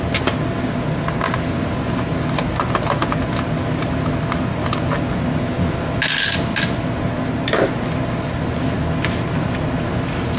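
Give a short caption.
Plastic bottom cover of an MSI GE76 Raider laptop being pried off with a knife blade.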